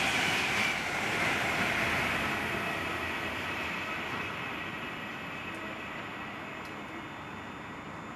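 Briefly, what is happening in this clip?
Passenger train passing through the station at speed.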